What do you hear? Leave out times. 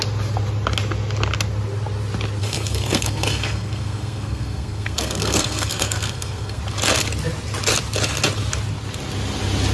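Plastic snack packets crinkling and rustling in irregular bursts as they are handled, over a steady low hum.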